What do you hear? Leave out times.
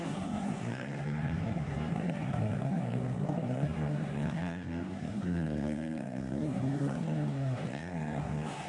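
Several small dirt-bike engines racing together, their revs rising and falling over one another without a break.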